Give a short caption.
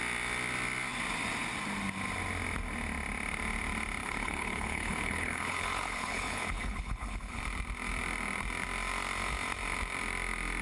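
Racing kart engine at race pace heard from the seat, its pitch climbing on the straights and falling off each time the driver lifts for a corner, several times.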